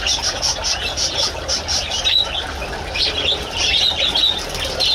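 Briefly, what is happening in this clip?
A flock of small cage birds, mainly zebra finches, calling constantly in quick, short, high chirps.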